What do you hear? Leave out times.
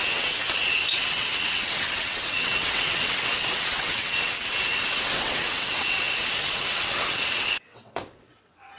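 Bench bandsaw cutting pallet wood to a paddle shape.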